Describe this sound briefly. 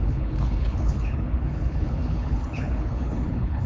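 Steady outdoor background noise with low rumble, with a few faint, short bird chirps scattered through it.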